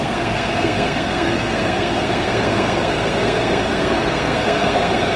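Hot air rework station blowing a steady rush of air onto a fluxed surface-mount chip to melt its solder.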